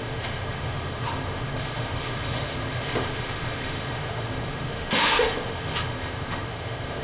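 Steady water-like rushing, with one loud, brief clatter about four and a half seconds in as a large metal wok lid is handled on the pot.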